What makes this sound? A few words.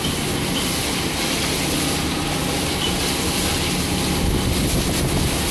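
water spray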